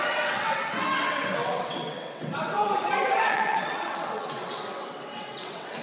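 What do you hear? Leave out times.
Basketball game on a hardwood gym floor: the ball bouncing, sneakers squeaking and players and spectators shouting, echoing in a large hall.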